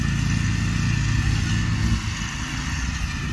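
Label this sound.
lawn mower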